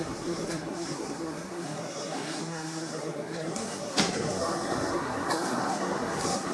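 Machine-room-less traction elevator running: a steady hum with a low drone, broken by a single sharp clunk about four seconds in.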